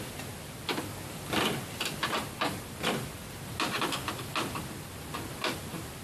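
Small screwdriver fastening the CPU heatsink screws on a laptop motherboard: faint, irregular light clicks and taps of metal on metal, about a dozen, starting about half a second in.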